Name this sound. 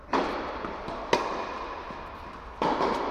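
tennis ball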